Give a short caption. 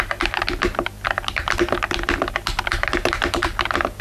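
Fast, steady typing on a 60% mechanical keyboard with 205g0-lubed Akko CS Matcha Green tactile switches, PBT keycaps, a polycarbonate plate and the tempest tape mod: a dense run of keystroke clacks with a few brief pauses.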